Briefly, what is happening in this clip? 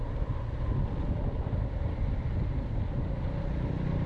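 Trail motorcycle riding a rough dirt mountain trail: the engine runs steadily under way, mixed with continuous low ground and riding noise.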